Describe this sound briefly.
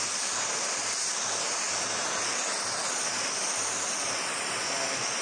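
Oxyacetylene torch flame hissing steadily as it heats a 3/8-inch copper coupling to melt the preformed brazing ring inside the joint.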